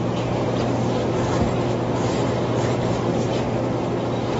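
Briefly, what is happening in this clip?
Pen scratching across paper in several runs of short strokes while drawing, over a steady low hum.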